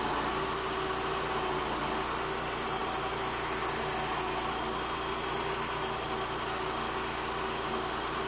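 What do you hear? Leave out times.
BCS walk-behind tractor's engine running a Zanon 40-inch finish mower deck while it cuts grass.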